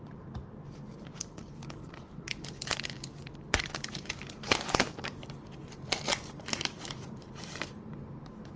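Trading card pack wrapper being torn open and crinkled by gloved hands: a run of sharp, crackling rips, loudest about halfway through, dying away near the end.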